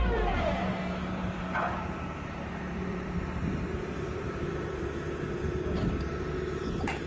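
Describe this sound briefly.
Road roller's diesel engine running steadily at idle.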